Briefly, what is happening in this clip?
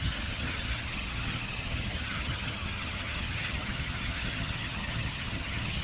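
Fountain jets shooting up and splashing back into the basin: a steady rushing, hissing spray of falling water.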